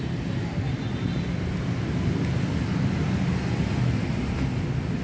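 Steady low rumble of background noise that holds at an even level throughout, with a few faint ticks from handling over it.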